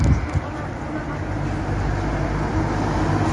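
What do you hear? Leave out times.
City street traffic: a motor vehicle passes by.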